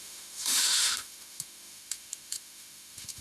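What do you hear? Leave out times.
Wood fire in a smokehouse firebox crackling, with scattered sharp pops.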